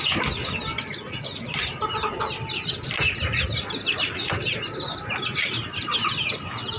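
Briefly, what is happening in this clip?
A flock of young chickens peeping almost without pause, with hens clucking among them, as they feed.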